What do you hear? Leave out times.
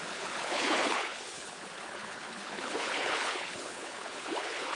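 Small waves washing onto a sandy beach.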